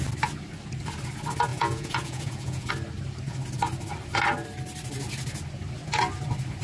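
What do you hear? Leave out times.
Rubbing and scraping, with scattered sharp clicks and knocks, over a steady low hum.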